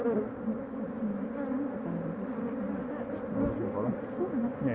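Many honeybees buzzing around an opened hive: a dense, steady hum in which single bees' tones rise and fall.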